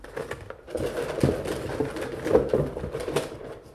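Rustling and crinkling of packaging with small taps and clicks of cardboard as items are handled and lifted out of a cardboard box. A dense run of crackles builds about a second in and fades near the end.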